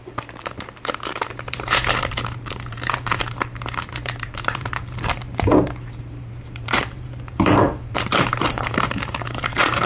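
Foil trading card pack wrapper crinkled in the hands and torn open: a run of irregular crackles and rips, busiest in the last few seconds.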